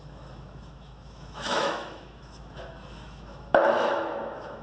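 Sheet metal rattling and clanking at a 10-foot manual bending brake: a swelling rattle about two seconds in, then a sudden clank just before four seconds that rings out for about a second.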